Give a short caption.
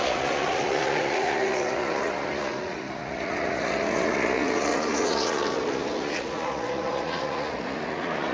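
Stock car engines running hard as several cars race around an oval track.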